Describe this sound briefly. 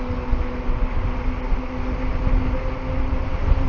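Wind buffeting the microphone of a handlebar camera on a bicycle riding downhill at speed, with a steady low hum from the moving bike that wavers slightly in pitch and fades in and out.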